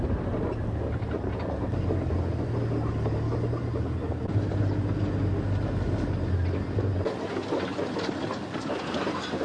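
Open safari vehicle driving over a rough dirt track: a steady engine drone under constant rattling of the body and fittings. The low engine hum drops away about six and a half seconds in while the rattling goes on.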